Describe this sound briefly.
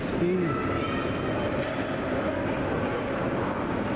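Ice hockey game ambience in an indoor rink: a steady wash of skates and play on the ice.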